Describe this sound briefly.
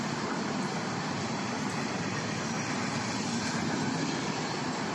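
Express passenger train coaches running past at speed: a steady rumble of wheels on rail with no horn.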